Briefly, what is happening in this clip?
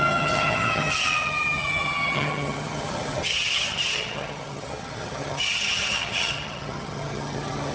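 Kintetsu Series 21 electric train's Mitsubishi IGBT VVVF inverter.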